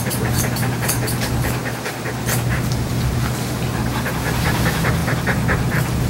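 A muzzled dog panting in quick regular breaths, with a run of sharp clicks in the first couple of seconds and a low steady hum underneath.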